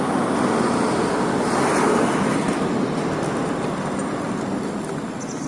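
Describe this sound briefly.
Road traffic noise from a passing vehicle.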